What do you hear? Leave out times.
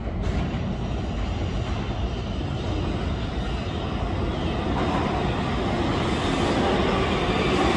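New York City subway train pulling into an underground station.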